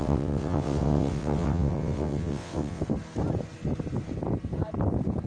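Wind buffeting the microphone over the rush of a small open boat moving across choppy lake water, loud and gusting unevenly.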